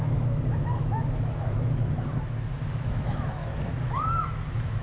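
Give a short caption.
Wind buffeting the microphone on an open ship deck, a steady low rumble, with faint voices of people around it.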